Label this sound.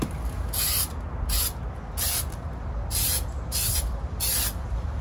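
spray can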